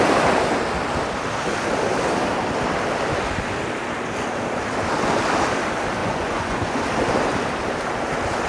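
Small waves breaking and washing up on a beach, the wash swelling and ebbing every few seconds, with wind.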